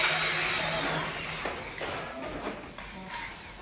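Corded electric drill running for about a second and a half while fixing raised letters to a metal sign frame, then a few light knocks.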